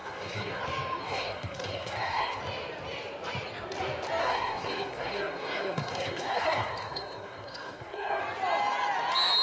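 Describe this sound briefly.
Live basketball game sound in a gym: the ball bouncing on the hardwood and sneakers squeaking, under shouting from players and crowd.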